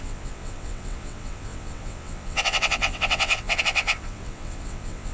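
Eurasian magpie chattering: a short burst of its rapid rattling call at the start, then a longer rattle of about a second and a half, in three quick runs, about two and a half seconds in.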